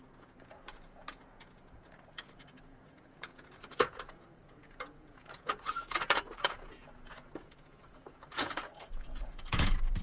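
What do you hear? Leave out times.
Trim-coil sheet metal and a Tapco sheet-metal brake clinking and knocking as a flashing strip is handled, fed in and bent: irregular sharp metallic clicks and knocks.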